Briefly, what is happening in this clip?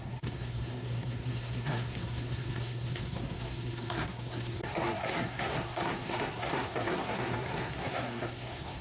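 Diced vegetables, bacon and rice sizzling and frying in a metal sauté pan over a gas burner as the pan is tossed and stirred, the sizzle swelling louder in several stretches. A steady low hum runs underneath.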